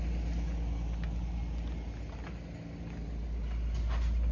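A 1955 Gillig school bus's rear-mounted International Red Diamond 501 gasoline inline-six idling with a steady low rumble. The rumble dips a little about halfway through and then grows louder, with a few short knocks near the end.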